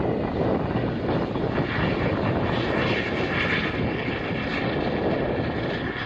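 Air ambulance helicopter taking off and flying low past, its rotor and turbine noise loud and steady, with a high whine that swells about two and a half seconds in and then eases.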